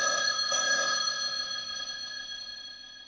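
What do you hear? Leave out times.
Telephone bell ringing.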